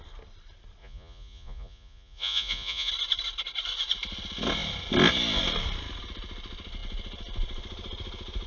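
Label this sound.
motorcycle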